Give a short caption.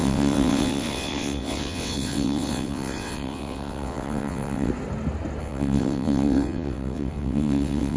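V/Line VLocity diesel railcars rolling slowly past close by as they pull out: a steady rumble from the running gear and underfloor diesel engines that swells each time a bogie passes.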